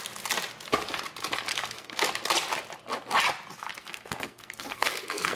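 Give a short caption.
Clear plastic packaging crinkling as hands peel it open and pull sausage patties out of it: a dense, continuous run of crackles.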